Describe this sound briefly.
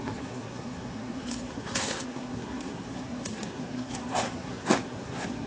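Biting and chewing a large, crisp homemade chocolate-and-raisin cookie.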